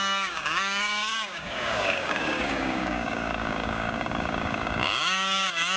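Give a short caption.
Losi 5ive-T's small two-stroke petrol engine running hard at high revs, a high buzzing note. Its pitch dips and climbs back up several times as the truck is driven around.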